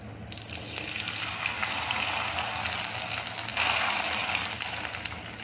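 A sun-dried tapioca (sago) papad frying in hot oil in a wok, sizzling and crackling as it puffs up. The sizzle builds about half a second in, is loudest about three and a half seconds in, then eases.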